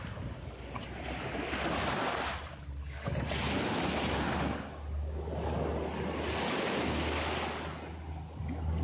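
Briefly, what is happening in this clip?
Small sea waves breaking and washing up the sand at the water's edge.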